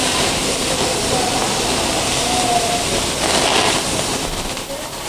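Mahi-mahi fillets sizzling on a very hot grill, a steady hiss that swells briefly about three and a half seconds in as a flame flares up through the grates.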